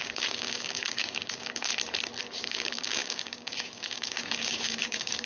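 Plastic fruit snack pouch crinkling and crackling as it is handled in the hands, with irregular rustles throughout.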